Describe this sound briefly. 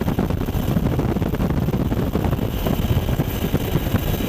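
UH-60 Black Hawk helicopter's twin turbine engines and rotors, a steady, unchanging din with a faint high whine over it, heard from inside the cabin in flight.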